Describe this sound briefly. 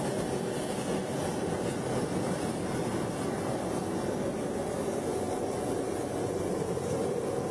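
Steady, loud running noise of a laser cutting machine's setup.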